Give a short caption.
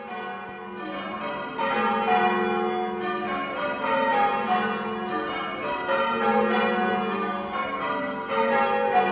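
A ring of church tower bells ringing changes, the bells struck one after another in a steady repeating rhythm.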